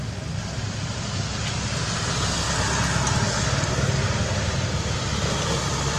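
Steady outdoor background noise: a low rumble with a hiss over it, swelling slightly in the middle.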